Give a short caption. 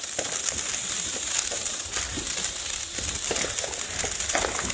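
Black Cat Neon Dragon fountain firework spraying sparks: a continuous hiss with scattered crackles and pops throughout.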